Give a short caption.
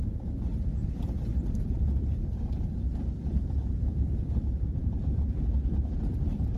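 Steady low rumble of a vehicle driving over a cobblestone street: engine and tyre noise over the stones, with many small rattles.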